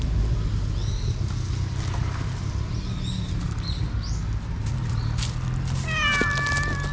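A black stray cat meowing once, a long call starting near the end that falls slightly in pitch.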